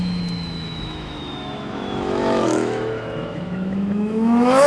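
Mercedes OM606 inline-six diesel with a hood-exit exhaust, heard from inside the car: running steadily, revved briefly about halfway through, then revved hard near the end, the pitch rising and falling, the loudest part.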